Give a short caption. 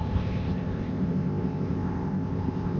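Steady cabin noise inside a Boeing 787-8 Dreamliner in flight on its approach: a low rumble of engines and rushing air, with a thin high hum that drops out and comes back.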